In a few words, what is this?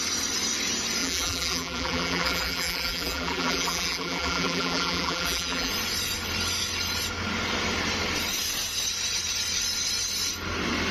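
grinding wheel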